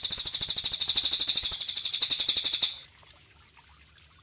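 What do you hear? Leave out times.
Belalang kecek bush cricket (katydid) stridulating.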